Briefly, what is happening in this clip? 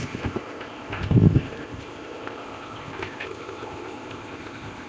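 Diesel engines of a Komatsu PC75US mini excavator and a dump truck running steadily.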